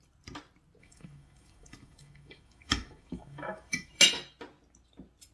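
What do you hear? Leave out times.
Eating sounds: a fork scraping and tapping on a plate and mouth sounds of chewing, in scattered short clicks over a quiet room.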